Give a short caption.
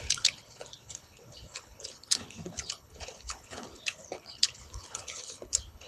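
Close-up chewing of spicy green papaya salad and raw leafy greens, with irregular crunches and wet mouth smacks.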